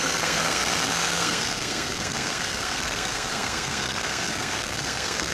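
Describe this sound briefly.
Motorcycle engine running under way, with wind rushing over the microphone.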